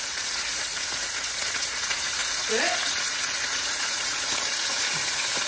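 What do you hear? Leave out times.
Bacon strips sizzling steadily in hot fat in a nonstick skillet, with light scattered clicks and scrapes from tongs turning the strips.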